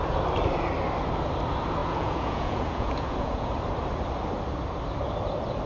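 Steady traffic noise from the highway overpass overhead, a continuous low rumble and hiss of passing vehicles.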